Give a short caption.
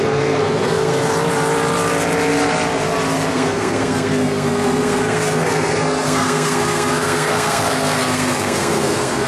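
IMCA 305 sprint cars' 305-cubic-inch V8 engines racing on a dirt oval, loud and continuous. Their pitch rises and falls again and again as they accelerate down the straights and lift for the turns.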